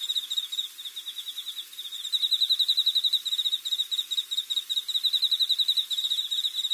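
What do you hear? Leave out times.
An insect trilling.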